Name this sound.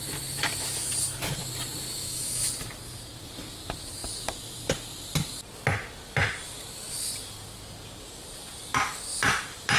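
wood chopping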